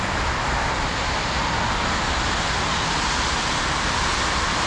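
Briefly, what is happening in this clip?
Steady road traffic noise from cars on the road below, with low wind rumble on the microphone and a few brief low thumps.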